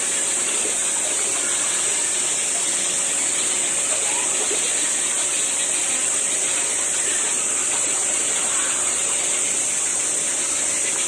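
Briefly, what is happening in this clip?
Steady outdoor ambience dominated by a continuous high-pitched insect drone, unchanging throughout, with a faint hiss beneath.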